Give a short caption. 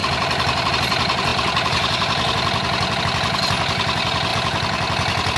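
Old stationary diesel engine with a heavy flywheel running with a steady, rapid beat.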